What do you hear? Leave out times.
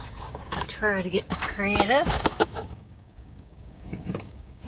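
Clicks, knocks and rustling from handling a flashlight as it is set up and repositioned.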